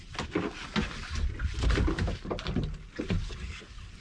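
A fishing rod and reel being handled on a boat: irregular clicks and knocks, with a heavier thump about two seconds in.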